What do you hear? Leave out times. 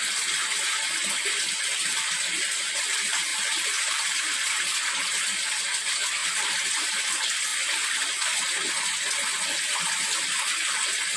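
Steady hiss of running water at an even level throughout, with no breaks.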